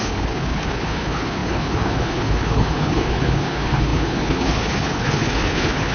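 Steady rain mixed with cars driving past on the wet road, their tyres hissing on wet asphalt; the traffic swells to a low rumble about two and a half seconds in, then eases.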